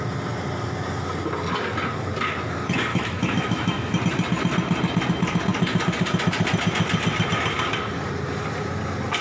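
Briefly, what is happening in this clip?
Excavator's diesel engine running steadily while its hydraulic breaker hammers at a masonry wall in rapid bursts.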